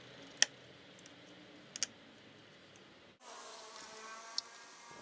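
Sharp plastic-and-metal clicks as a laptop-style SO-DIMM memory module is pressed down and snapped into its slot in an early-2009 Mac mini: one loud click about half a second in and a quick double click just over a second later. After a cut a little past halfway there is a faint steady buzz with a few light clicks of parts being handled.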